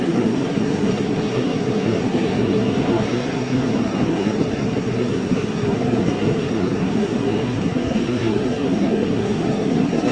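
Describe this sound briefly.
Steady room drone from air conditioning or ventilation: an even hiss with a constant low hum and a faint high whine.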